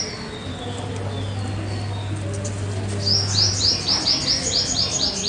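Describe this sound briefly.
A small bird calling.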